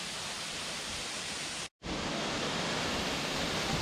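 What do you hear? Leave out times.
Yōrō Falls, a waterfall, rushing steadily.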